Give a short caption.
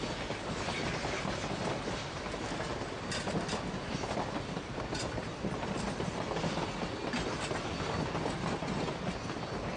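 Narrow-gauge K36 2-8-2 Mikado steam locomotive passing close.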